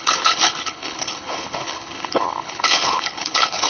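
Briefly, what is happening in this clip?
Steel brick trowel tapping and scraping on bricks and mortar: clusters of quick, ringing metallic taps, with rasping scrapes in between.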